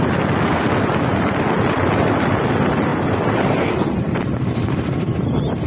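Steady, loud running noise of an auto-rickshaw on the move, heard from inside its open passenger compartment, with wind buffeting the microphone.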